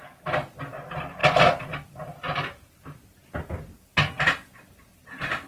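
Kitchen clatter: a dozen or so irregular knocks and rattles as cupboards and kitchenware are handled.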